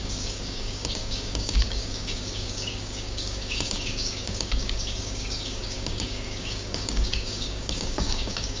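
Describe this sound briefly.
Irregular clicking of a computer keyboard and mouse as a mesh is edited in Blender, over a steady low hum and hiss.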